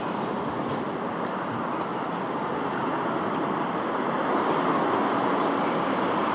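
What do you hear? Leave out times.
Diesel railcar running as it approaches slowly along the track.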